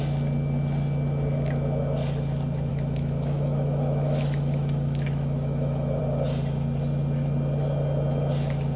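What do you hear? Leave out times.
Steady low machine hum.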